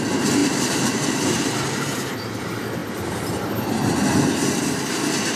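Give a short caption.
Freight train tank cars rolling past on steel rails.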